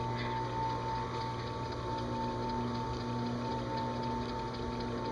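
Drill press running steadily with a faint whine, idling between engine-turning passes. The hiss of the abrasive pad on the aluminum dash panel cuts off with a click just after the start, while the panel is moved to the next spot.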